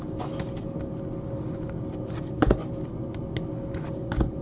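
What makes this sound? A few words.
card pack wrapper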